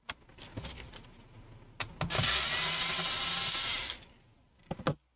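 Electric screwdriver running for about two seconds, backing out a laptop motherboard screw. A few light clicks come before it, and a sharp click near the end.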